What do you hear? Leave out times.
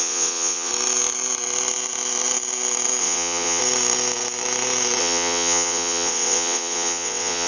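Veco .21 two-stroke glow-plug model engine of a 1978 Yankee RC buggy, revving up and down over and over in quick swings.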